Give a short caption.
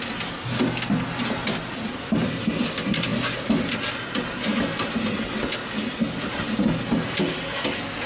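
Industrial vacuum hose sucking coolant and sludge out of a CNC machine's coolant sump: a hissing, slurping suction over a steady motor hum, broken by irregular knocks and clatters.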